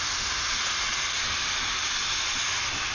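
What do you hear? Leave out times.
Steam locomotives venting steam with a steady, loud hiss that swells and eases; the steam is escaping low at the front by the cylinders of LMS Princess Coronation Pacific 46233.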